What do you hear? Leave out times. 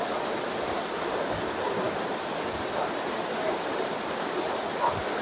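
Waterfall pouring down a rock face into a pool: a steady rush of falling water.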